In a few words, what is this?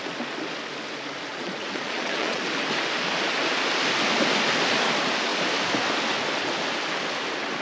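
ocean waves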